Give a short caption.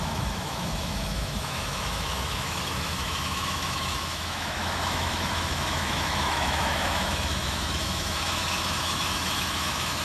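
A truck engine idling steadily, an even low hum throughout.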